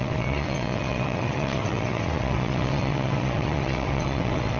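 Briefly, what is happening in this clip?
Hino AK8 bus's diesel engine running under way, heard from the cab.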